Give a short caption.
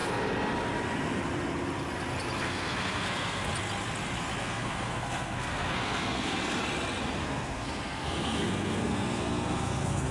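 Fire truck sirens wailing as the trucks drive off. Two sirens overlap, rising and falling slowly in pitch.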